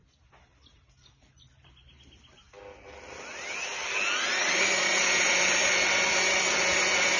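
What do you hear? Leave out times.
Handheld electric paddle mixer churning a tub of hemp hurd, lime and water for hempcrete.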